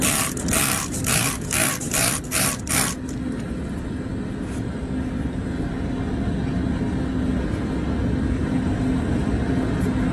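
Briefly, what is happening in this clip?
Hand spray bottle squirting water onto a cow's hoof claw in about nine quick hissing squirts, rinsing grit and rocks out of the trimmed white line. A steady low machine hum runs underneath.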